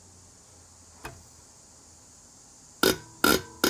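Land Rover 2.25 diesel injector nozzle on a hand-lever pop tester, popping open in three short buzzing bursts near the end as the pump lever is worked: the chatter of the nozzle opening at its set pressure and atomizing fuel into a spray. A single click comes about a second in.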